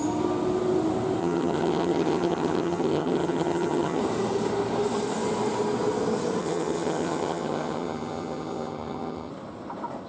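A JR West electric commuter train accelerating out of a station, its traction motors whining and climbing steadily in pitch over the rumble of wheels on rail. It fades as it draws away over the last few seconds.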